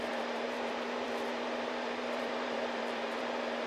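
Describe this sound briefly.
Beechcraft V-tail Bonanza's flat-six piston engine and propeller running steadily in cruise, heard inside the cockpit: an even rushing hiss with one steady low hum under it.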